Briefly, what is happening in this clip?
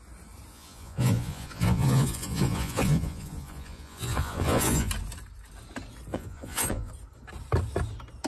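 Irregular knocks, clicks and clinks of metal and plastic parts being handled as the steering intermediate shaft and its lower U-joint are worked loose in the footwell, with a brief jingling rattle now and then.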